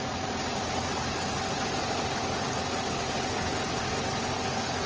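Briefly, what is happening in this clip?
Steady, loud machinery din of a ship's engine room.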